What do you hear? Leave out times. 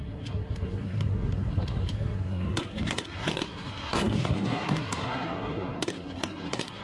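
Blank-firing rifles and a machine gun shooting single shots and rapid strings.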